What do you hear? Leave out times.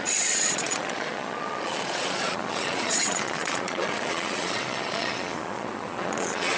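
Small spinning reel clicking in runs of short, sharp ticks as line is reeled in against a fighting fish, over a steady faint background hiss.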